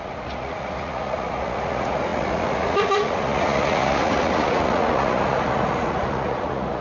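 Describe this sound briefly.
Heavy trucks driving past on a busy road, their engines and tyres swelling in level as each goes by, in four short sections that break off suddenly.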